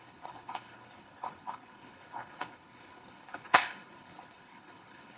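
Miniature knife slicing an onion on a small board: a string of light, irregular clicks as the blade meets the board, with one sharper knock a little under four seconds in.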